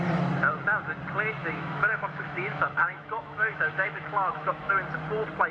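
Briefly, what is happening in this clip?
A pack of racing hatchback engines running hard as the cars pass on the circuit, several engine notes rising and falling together as they brake and accelerate.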